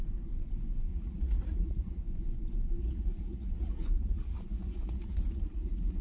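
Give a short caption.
Airliner cabin noise as the jet rolls on the ground after landing.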